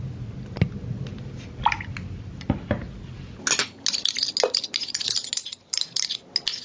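Metal spoon scraping thick aloe vera gel out of a stainless steel measuring cup into a glass measuring cup, with metal-on-metal and metal-on-glass clinks. A few scattered clicks at first, then quick repeated scraping and clinking from about three and a half seconds in.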